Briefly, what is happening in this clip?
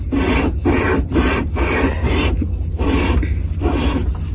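A Yanmar SD50 sail drive's clutch cone being hand-lapped against its cup with a thin film of lapping compound, giving a gritty metal-on-metal rasping.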